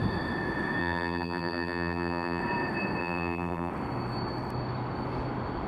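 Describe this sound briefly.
Freight train rolling away, its steel wheels squealing on the rail over a steady rumble.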